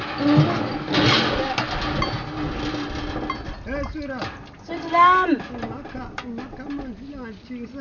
Lupane, Zimbabwe - Borehole encounters…
Men are passing the borehole too; hanging on for a little chat…. I don’t make any further recordings on our way back to Thembi’s homestead since a heavy metal bucket full of water needs to be balanced on my head… My deep admiration to all those many women who do this work day after day for their families… and with much love and laughter in the face of heavy work or adversity…!
Thembi Ngwabi is a dancer, actress and former bass guitarist with the all-women-band “Amakhosigasi”, she is heading the Amakhosi Performing Arts Academy APAA.
The Interview with Thembi Ngwabi from 29 Oct. 2012 can be found at :